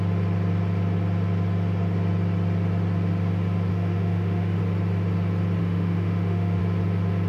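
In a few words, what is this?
hum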